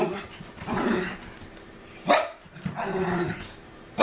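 Miniature poodle vocalizing in excited play: drawn-out growly grumbles about every second, with two short sharp barks, one a little past halfway and one near the end.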